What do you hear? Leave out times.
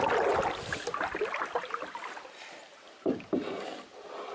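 Wooden canoe paddle stroking through lake water.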